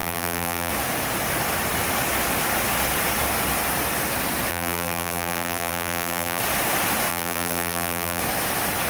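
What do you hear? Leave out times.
Lincoln Center's Revson Fountain: many jets of water spouting and splashing back into the pool, a steady rushing hiss.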